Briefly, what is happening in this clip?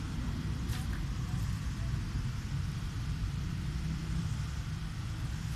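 Steady low outdoor rumble of urban background noise.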